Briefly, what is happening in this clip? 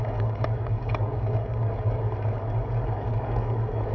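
A bicycle rolling along a paved path, heard through a handlebar-mounted action camera: a steady low rumble of tyres and frame vibration, with scattered small clicks and rattles.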